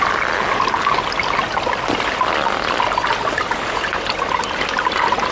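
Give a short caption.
Small woodland brook trickling and babbling over stones, faint and steady.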